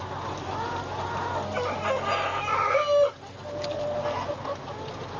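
A large flock of broiler breeder chickens clucking and calling over one another, with one louder, drawn-out call about halfway through that stops abruptly.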